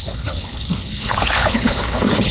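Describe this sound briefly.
Hands digging and sloshing through shallow muddy water in a flooded rice paddy.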